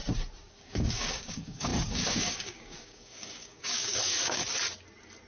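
Rustling and soft bumps close to the microphone, as a person moves about and settles in front of it, in four short bursts.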